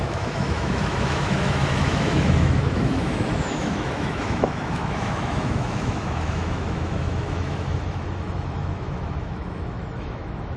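Steady low diesel rumble of a CP GP22ECO locomotive approaching slowly on the spur, with a single short click about four and a half seconds in.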